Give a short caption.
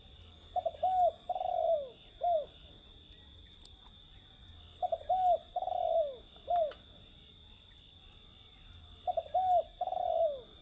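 Spotted doves cooing.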